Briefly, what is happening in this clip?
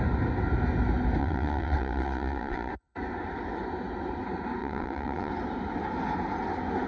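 Freight train cars, covered hoppers and tank cars, rolling past close by.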